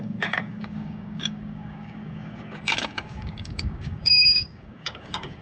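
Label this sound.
hammer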